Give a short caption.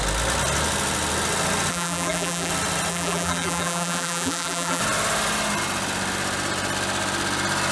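The Jelcz M11 bus's Rába-built, MAN-licensed six-cylinder diesel engine is being revved.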